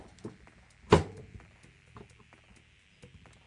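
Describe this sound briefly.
Irregular knocks and clicks of a screwdriver, ratchet and loose piece of wood being handled.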